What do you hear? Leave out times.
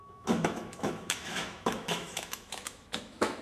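A sharp ping that rings on and fades.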